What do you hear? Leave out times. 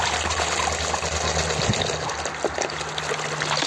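Water splashing and sloshing in a plastic tub as Muscovy ducks bathe in it, with water pouring in from a garden hose.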